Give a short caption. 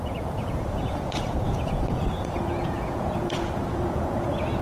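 Softball bat hitting balls.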